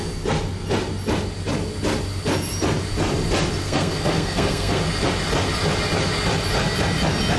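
Steam locomotive working, its exhaust chuffing at about two beats a second over a steady low hum and steam hiss; the beats run together into a steadier rumble in the second half.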